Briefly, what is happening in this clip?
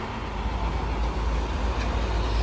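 Freshly rebuilt six-cylinder Caterpillar diesel engine of a CAT 966E wheel loader, running with a steady low drone.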